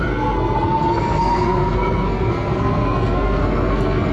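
Alstom Metropolis C830C metro train running at speed through a tunnel, heard from inside the train: a steady low rumble with a thin whine that rises slowly in pitch.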